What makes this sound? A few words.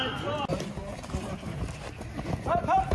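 whistle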